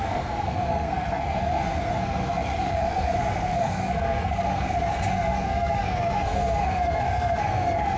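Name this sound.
siren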